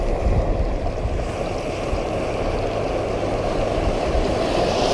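Shallow surf washing and breaking, with wind rumbling on the microphone; the hiss of the wash swells near the end.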